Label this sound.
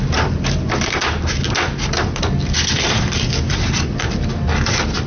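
scissors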